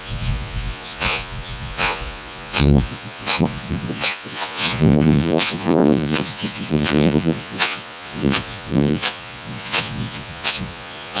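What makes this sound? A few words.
digging tool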